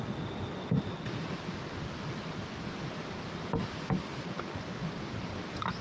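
Sharp knocks of a large knife on a wooden cutting board, once about half a second in and twice around three and a half seconds in, then a metal pot lid set down on the board with a short clatter near the end, over a steady background hiss.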